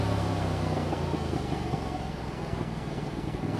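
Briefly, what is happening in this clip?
Yamaha MT-07's 689 cc parallel-twin engine through its stock exhaust, under way. The revs climb in repeated pulls, each ending in a sudden drop in pitch at a gear change or roll-off.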